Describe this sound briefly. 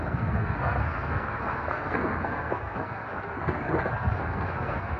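Wind buffeting the microphone with a steady low rumble, over small sea waves lapping and splashing against the shore rocks.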